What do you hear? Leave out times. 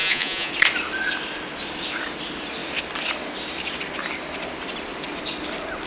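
Dogs play-fighting: scattered scuffling clicks and knocks.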